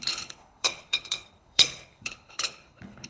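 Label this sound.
dishes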